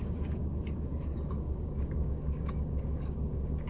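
A person chewing a mouthful of shawarma wrap, with faint scattered wet mouth clicks, over a steady low hum in a car cabin.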